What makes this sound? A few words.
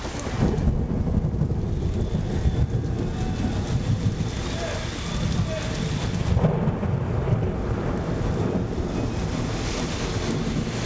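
thunder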